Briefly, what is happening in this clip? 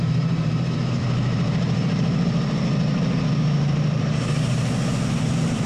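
Diesel train's engine running at the station.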